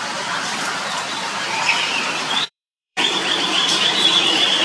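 Outdoor background with birds chirping. The sound cuts out completely for about half a second a little past halfway, and after it a steady, rapidly pulsing high trill runs on.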